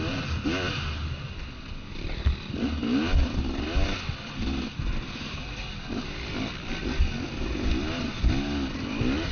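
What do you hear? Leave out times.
2014 KTM 250 XC-W two-stroke dirt bike engine revving up and down over and over while riding trail, with scattered sharp knocks.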